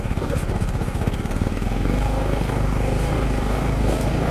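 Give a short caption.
Motorcycle engine running steadily at low speed on a rough rocky trail.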